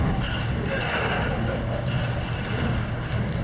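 A single dull thump about a third of half a second in, an actor falling onto the wooden stage floor, followed by faint stage noise in the hall.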